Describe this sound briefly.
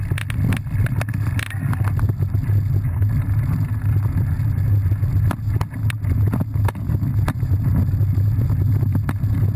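Steady, loud low rumble of a bike being ridden fast along a bumpy woodland dirt trail, with frequent short knocks and rattles as it goes over the ground.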